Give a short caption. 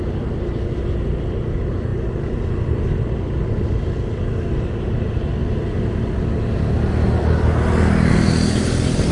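Steady low rumble of a ride through city traffic.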